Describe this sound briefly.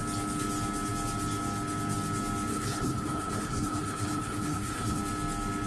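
Fingertips massaging the scalp and rubbing through damp hair.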